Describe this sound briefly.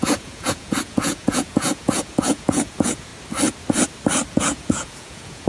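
Graphite pencil sketching on paper.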